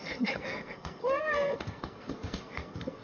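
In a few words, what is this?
cat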